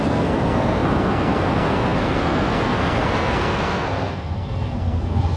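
Pickup truck's engine at full throttle, a loud roar as it launches down a drag strip, cut off suddenly about two-thirds of the way through. It gives way to a quieter, steady low rumble from another drag car's engine at the starting line.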